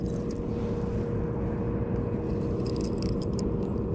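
Steady low background rumble with a constant hum running through it, and a few faint light clicks in the later half.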